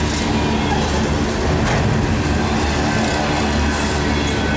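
Freight train cars rolling past: flatcars loaded with containers give a steady rumble and rattle of steel wheels on the rails.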